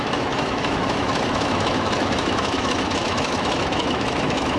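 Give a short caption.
Preserved diesel locomotive and its train running on the rails, a continuous heavy mechanical rumble.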